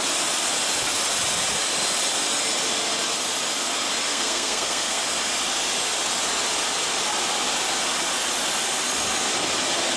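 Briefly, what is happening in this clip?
Steady, even rushing noise of a machinery workshop, with no distinct knocks, rhythm or pitch.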